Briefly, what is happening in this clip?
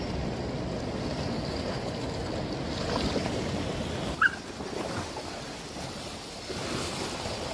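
Ocean surf washing on a rocky shore, with wind on the microphone.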